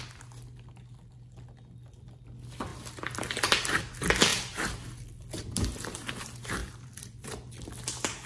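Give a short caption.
A large lump of sticky slime being pressed, squeezed and folded by hand, giving bursts of rapid wet crackling clicks with quieter pauses between handfuls.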